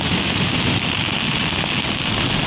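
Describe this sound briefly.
Sirloin steak, potato and carrots sizzling and crackling steadily in a pan on a gas canister stove turned down low.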